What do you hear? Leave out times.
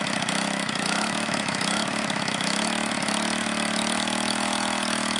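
A steady whir.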